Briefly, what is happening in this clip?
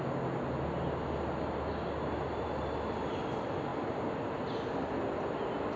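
Steady low rumble of a passing vehicle, with a faint hum beneath it.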